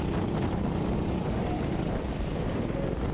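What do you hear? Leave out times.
Rental go-kart engine heard on board, its pitch repeatedly rising as it revs up and dropping off again as the kart laps the track.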